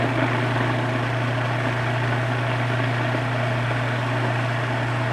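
Food processor motor running steadily, blending chickpeas and tahini into a thick hummus paste. It is a low, even hum with a whirring noise above it.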